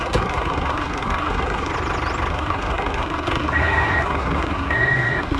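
A tractor engine running steadily at idle. Over it, a reversing alarm beeps twice, evenly spaced, in the last couple of seconds as the tractor backs up.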